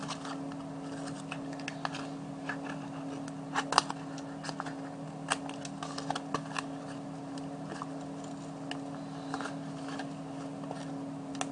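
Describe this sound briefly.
Scattered light clicks, taps and rustles of a cardboard-box dollhouse and paper being handled, over a steady low hum.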